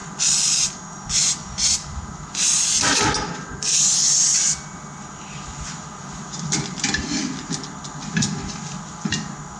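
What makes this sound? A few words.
aerosol spray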